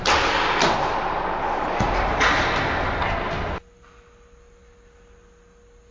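Rushing wind and handling noise on a handheld action camera carried at a run, with several sharp thumps; the loudest come in the first second. About four seconds in it cuts off abruptly to quiet room tone with a faint steady electrical hum.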